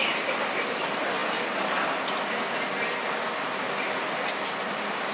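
Steady roar of a glass hot shop's gas-fired glory hole and furnace, with a few sharp clinks of metal tools near the glassblower's bench.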